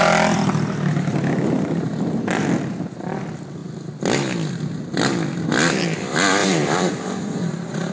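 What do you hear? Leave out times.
Four-stroke dirt bike engines revving, the pitch rising and falling with the throttle.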